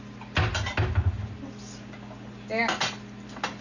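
A loud knock followed by a quick cluster of clattering knocks as a square ceramic serving platter is fetched and set down on a stone kitchen counter.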